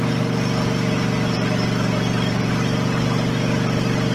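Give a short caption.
Cub Cadet LX42 riding mower's Kohler KT725 V-twin engine idling steadily, left running to burn off the fuel left after the tank was drained.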